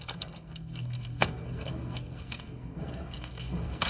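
Timing belt cover of a Ford Fiesta TDCi diesel engine being worked loose and pulled off by hand: a run of small clicks and rattles, with a sharp knock about a second in and another near the end. A low steady hum runs underneath.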